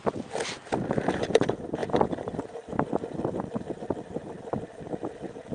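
Clicking and rustling of gloved hands working the plastic line spool of an ice-fishing tip-up, with small irregular knocks. A faint steady hum comes in about halfway through.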